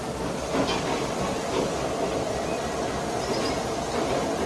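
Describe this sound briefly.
Canadian Pacific EMD GP20C diesel locomotive running steadily as it backs slowly along a siding, a low engine hum under the noise.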